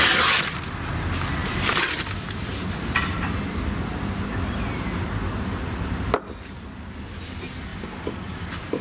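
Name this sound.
knife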